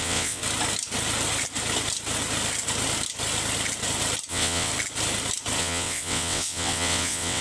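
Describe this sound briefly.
Fiat 480 tractor's diesel engine running steadily under load, driving a long flat belt and line-shaft pulleys that turn two tubewell pumps.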